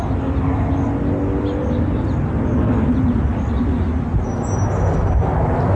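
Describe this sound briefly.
Outdoor ambience: a steady low rumble of distant engines.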